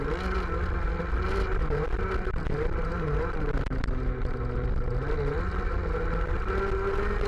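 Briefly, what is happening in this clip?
MBK Nitro racing scooter's engine running hard, heard from on board, its revs rising and falling again and again, with the engines of other mopeds around it.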